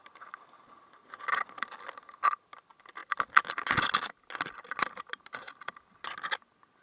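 Irregular scratchy rubbing and scraping against a body-worn action camera in a waterproof case, in uneven bursts that grow busier after the first second or so. A faint steady high tone runs underneath.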